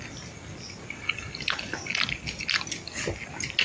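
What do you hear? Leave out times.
A person chewing a mouthful of rice and dal with soft, scattered mouth clicks and smacks.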